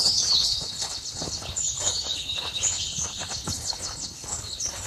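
Birds calling with high chirps and two fast trills, over footsteps on a rocky dirt trail.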